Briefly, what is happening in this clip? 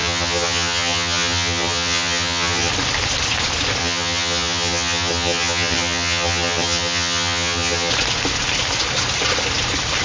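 Recorded rain falling steadily: an even hiss with many scattered sharp drop sounds.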